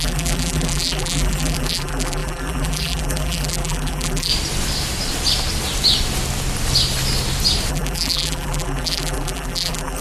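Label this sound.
bird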